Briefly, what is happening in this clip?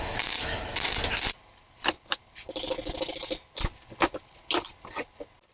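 Small steel parts clicking and clinking against each other and the metal bench top as a piece is fitted into a square steel tube: irregular light taps throughout.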